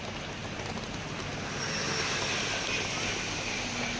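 Steady rumble and hiss with a constant low hum, the ambient noise of a cruise ferry under way.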